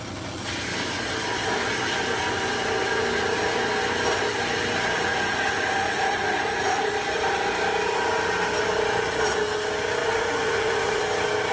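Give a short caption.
Ellis horizontal metal-cutting bandsaw running, its fine-tooth blade sawing steadily through a round steel tube. The machine starts up.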